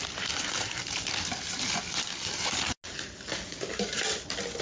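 Coins clinking against a metal money tin while paper banknotes rustle, as money is pulled out and the tin is tipped out, with a brief dropout about two and a half seconds in.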